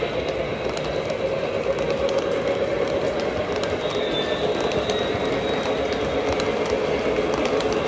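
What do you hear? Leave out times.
O-scale model passenger cars rolling past on three-rail track: a steady rumble of metal wheels on the rails.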